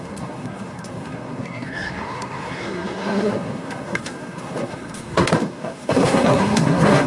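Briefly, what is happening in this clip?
A vehicle engine idling steadily with a humming drone.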